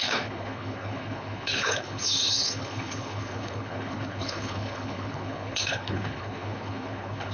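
Metal ladle clinking against a pot while excess frying oil is scooped out: a few faint clinks, with a brief trickle of oil about two seconds in.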